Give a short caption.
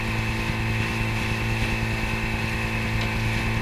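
Tomos 10 two-stroke outboard motor running steadily at cruising speed, its drone holding one pitch throughout, with water rushing and hissing along the hull and in the wake.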